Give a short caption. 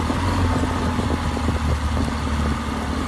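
Motorcycle engine running at a steady cruising speed on a gravel canyon track, mixed with heavy wind rush and the crunch of tyres on loose gravel.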